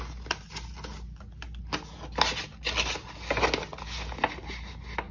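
Paper dollar bills being handled and counted: rustling and crinkling with irregular short snaps and flicks.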